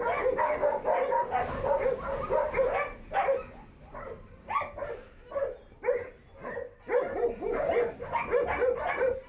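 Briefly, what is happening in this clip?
Many dogs barking and yelping together without a break, a dense overlapping chorus of barks.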